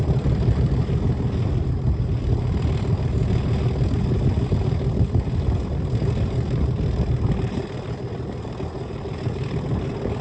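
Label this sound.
diesel locomotive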